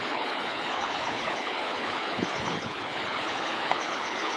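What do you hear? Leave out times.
Mountain river rushing steadily over its pebble bed, with faint high chirps above it and a few soft low bumps of wind on the microphone.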